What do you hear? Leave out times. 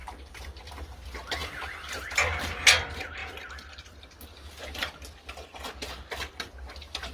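Large pig eating liquid swill from a trough: rapid wet slurping and chomping.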